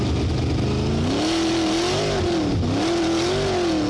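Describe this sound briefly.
Sprint car racing engine heard from inside the cockpit during hot laps.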